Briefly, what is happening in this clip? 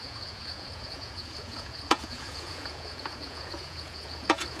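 Wooden spatula tossing a wet salad in a stainless steel pan, with sharp clacks against the metal now and then, about seven in all. Behind it a steady, high-pitched drone of insects.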